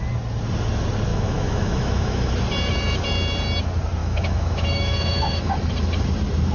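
Single-engine propeller airplane's engine running steadily, heard from inside the cabin, as the plane rolls along the runway. A cockpit warning horn sounds in short pulsing chirps about two and a half seconds in and again about four and a half seconds in.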